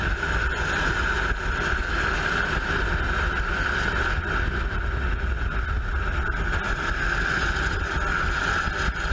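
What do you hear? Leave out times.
Steady rescue-helicopter noise heard from inside the cabin at the open door: a constant high whine over a continuous low rumble.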